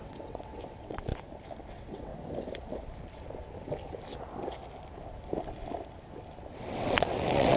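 A geothermal hot pool bubbling, heard as faint, irregular small pops and crackles over a soft hiss. Near the end a louder rushing noise swells up.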